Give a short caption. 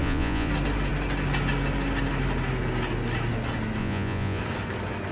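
Tractor-driven hammer mill feed grinder coasting down after being shut off, its hum slowly falling in pitch, with scattered light clicks and rattles over the tractor's running engine.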